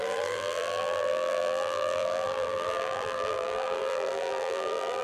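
Civil-defense-style siren of an EAS alarm: several pitches sound together, still rising slightly at first and then holding steady. A short rising sweep repeats over them about every two-thirds of a second.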